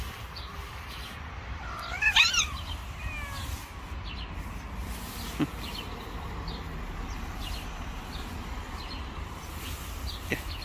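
A cat meows once, a loud call with a bending pitch lasting about a second, about two seconds in.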